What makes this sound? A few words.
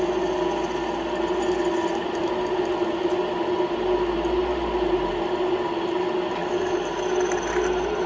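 milling machine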